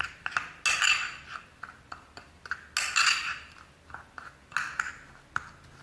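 A metal spoon stirring dry powders in a ceramic bowl, clinking and scraping against the bowl at irregular moments, with a few louder clinks that ring briefly.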